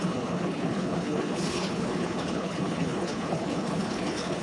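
Mustard seeds and urad dal sizzling in hot oil in an aluminium kadai, a steady hissing sizzle that grows brighter about one and a half seconds in, with faint crackles.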